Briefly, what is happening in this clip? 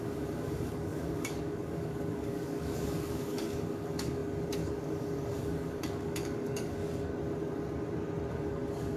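Metal spatula stirring sliced bamboo shoots in a stainless-steel wok.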